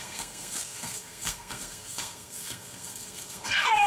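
Soft rustles and taps of a fabric pop-up tent as a baby crawls about inside it, then near the end a loud, high-pitched squeal from the baby, wavering in pitch.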